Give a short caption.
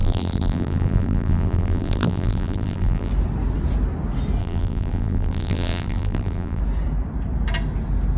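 Light metallic clicks and scrapes as exhaust springs are stretched and hooked onto the joints of a motorcycle's titanium exhaust with a spring puller. The clicks come irregularly, a few sharper ones among them, over a low steady rumble.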